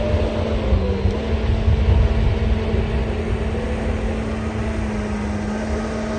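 Small motor of a radio-controlled model boat running with a steady whine, its pitch dipping briefly about half a second in.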